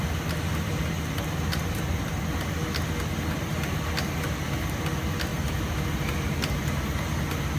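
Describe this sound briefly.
Rotogravure printing machine running steadily as film is fed through its rollers: a continuous low machine hum with hiss over it, and a few faint ticks now and then.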